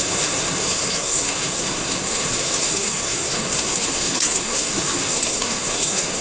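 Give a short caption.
Buns frying in shallow oil in an electric pan: a quiet, steady sizzle with fine crackling and a few sharp oil pops.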